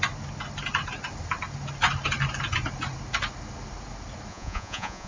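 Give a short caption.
Typing on a computer keyboard: irregular key clicks, some in quick runs.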